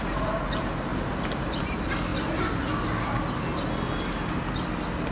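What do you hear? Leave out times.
Cat chewing dry kibble: scattered small crunches and clicks over a steady background hiss.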